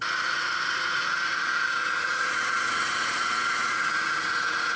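Snowmobile engine running at a steady speed while riding, heard from the driver's seat as a steady drone with a strong high whine. It cuts in suddenly under half a second in.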